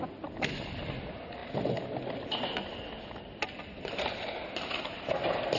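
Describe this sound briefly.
Ice hockey skates scraping and carving across rink ice, with a couple of sharp clacks.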